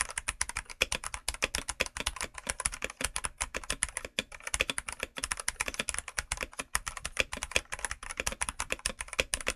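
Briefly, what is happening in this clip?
Continuous fast typing on a stock, unmodified Risophy PC404 75% mechanical keyboard with Huano Red switches and PBT keycaps: a dense, unbroken stream of keystroke clacks.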